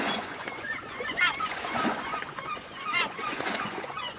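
A flock of water birds calling: many short, faint honking calls, over and over.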